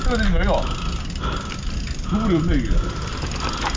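Mountain bike's rear freehub ratchet ticking rapidly as the bike is pushed downhill on foot, with the wheel freewheeling. Two short wordless voice sounds come near the start and about two and a half seconds in.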